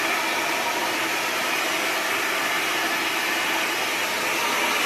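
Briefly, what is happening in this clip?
Powerful 3500 turbo hand-held hair dryer blowing steadily with a faint hum.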